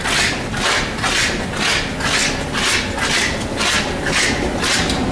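Footsteps on a hard hallway floor, a person walking at a steady pace of about two steps a second, stopping near the end.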